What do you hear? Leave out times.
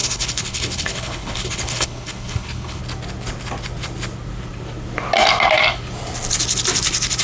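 A toothbrush scrubbing small metal differential gears clean, a fast, steady scratching of bristles on metal.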